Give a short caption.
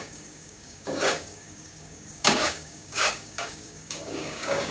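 A spatula scraping across the bottom of a nonstick frying pan while stirring caramel sauce, in about five separate strokes.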